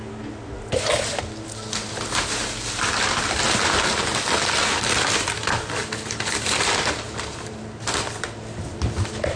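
Potting soil being put into a plant pot by hand: a gritty rustling for several seconds, with scattered clicks and taps against the pot.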